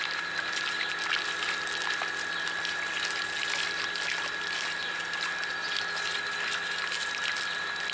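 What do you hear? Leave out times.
Water running from a garden hose and splattering onto a cow and the muddy ground as the cow is washed, a steady hiss with many small splashes. A faint steady high tone sits underneath.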